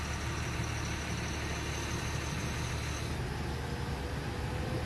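Diesel truck engine running steadily at low speed, a constant low drone heard from inside the cab.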